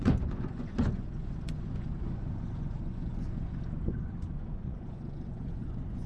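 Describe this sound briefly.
Yamaha 60 outboard motor running steadily, a low even hum.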